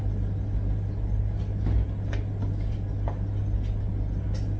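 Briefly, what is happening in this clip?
Hands rubbing seasoning into raw salmon pieces in a plastic tub: scattered soft clicks and taps of the fish and the tub being handled, over a steady low hum.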